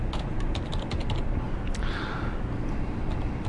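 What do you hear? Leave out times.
Typing on a computer keyboard: a quick run of key clicks.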